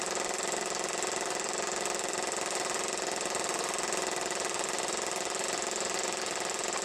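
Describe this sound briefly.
Action Army AAP-01 airsoft pistol firing one long full-auto burst on an air tank. The rate of fire is so high that the shots blur into a steady buzz.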